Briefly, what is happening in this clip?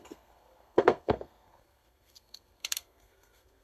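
A ratchet crimping tool and wire cutters working electrical cable while insulated crimp terminals are fitted: a string of sharp, irregularly spaced clicks and short snips, some in quick clusters.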